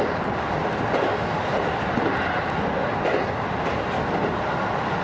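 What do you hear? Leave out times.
JR 205 series electric train heard from inside the carriage while running at speed: a steady rolling rumble with wheels clicking over the rail joints.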